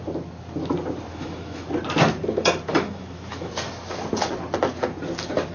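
Vinyl-covered car door panel being worked up and off the door: a few irregular sharp clicks and knocks with light scraping as the panel shifts against the door frame.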